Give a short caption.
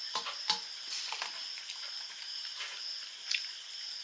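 Crisp crackling and crunching of puffed rice and fried fritters being chewed and mixed in a steel bowl, with short clicks and scrapes of a spoon and fingers against the metal, in irregular clusters. A steady high-pitched whine runs underneath.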